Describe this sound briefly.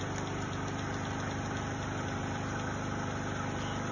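Single-cylinder water-cooled Kubota diesel catching just after a hand-crank start and running.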